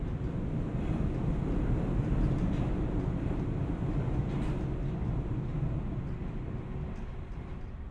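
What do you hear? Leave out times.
Running sound of a JR 201 series electric train heard from inside the carriage: wheels on rail under a steady hum.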